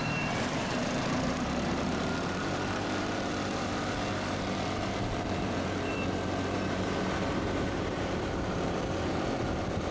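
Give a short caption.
Road traffic heard from a moving motorcycle.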